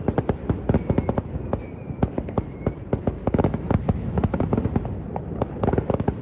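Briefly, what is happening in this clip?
Fireworks going off in a dense, unbroken barrage of bangs and crackling pops.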